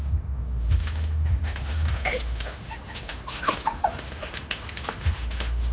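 Young Alaskan husky giving several short, high whines and yips while playing with a sandal, with scattered taps and scuffs against a low rumble.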